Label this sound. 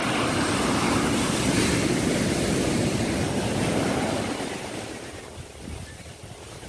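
ocean waves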